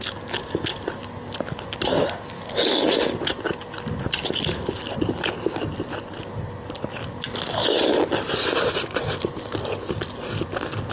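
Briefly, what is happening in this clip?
Close-miked eating of braised monkfish: wet chewing, lip smacks and soft crunches as flesh is bitten and picked from the bones.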